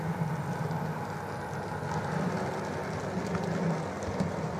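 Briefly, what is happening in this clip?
OO gauge model freight train running past, a Class 66 locomotive hauling tank wagons.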